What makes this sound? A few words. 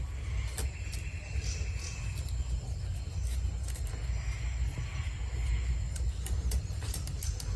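wooden parts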